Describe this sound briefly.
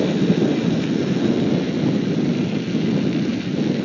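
Wind buffeting the microphone of a phone carried along a road in a moving vehicle, a rough rumbling noise that swells and eases, mixed with the vehicle's road noise.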